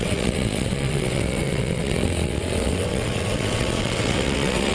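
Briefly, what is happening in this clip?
Racing kart engine heard onboard at close range, its revs rising and falling with the track.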